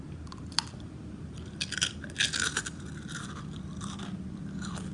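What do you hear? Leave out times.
A person eating close to the microphone.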